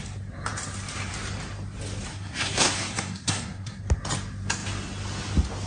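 Red-tailed black cockatoo chewing and tearing a paper toy with its beak: scattered small clicks and paper rustles, with a louder rip a little under three seconds in, over a steady low hum.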